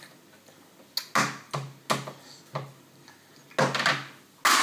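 Sharp, irregular knocks of a toddler banging on a plastic high-chair tray, about seven in a row with the loudest near the end.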